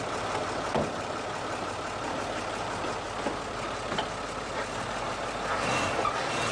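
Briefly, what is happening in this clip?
Vintage motorcar engine running steadily.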